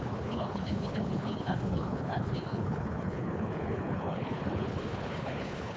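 Sea surf on a sandy beach: a steady rush of breaking waves that swells louder over the last couple of seconds.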